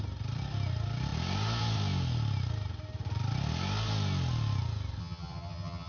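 Yamaha MT15's single-cylinder engine revved through its stock exhaust three times, the pitch rising and falling with each blip of the throttle, then dropping back to a steady idle near the end.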